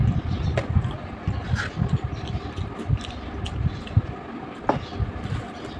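Close-miked eating sounds: a man chewing food in soft, uneven pulses, with a few sharp clicks as his fingers work the food on a plate.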